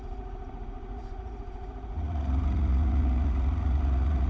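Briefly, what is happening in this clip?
Motorcycle engine idling in traffic.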